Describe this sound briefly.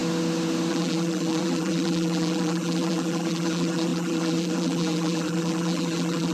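Atlas Copco GA160 rotary screw air compressor running loaded: a steady hum with a few strong steady tones, unchanging while it builds outlet pressure back up toward 7.6 bar.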